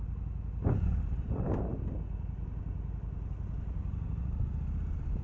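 Motorcycle engine running at low road speed, a steady low note, with two brief louder bursts about a half and one and a half seconds in.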